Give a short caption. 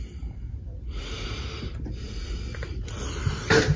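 Close breathing into the microphone.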